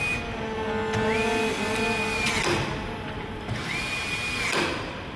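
A 9.6-volt cordless screwdriver whining in three short runs, its motor rising quickly to a steady high pitch each time. The second and third runs each end in a sharp click, about two and a half and four and a half seconds in.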